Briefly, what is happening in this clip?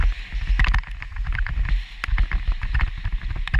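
Skis scraping and chattering over snow in a continuous irregular crackle, with wind rumbling on the microphone underneath.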